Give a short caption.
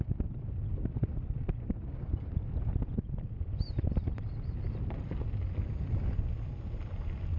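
Mountain bike riding fast downhill: tyres rolling over gravel and the bike rattling and knocking over bumps, with wind rushing over the microphone.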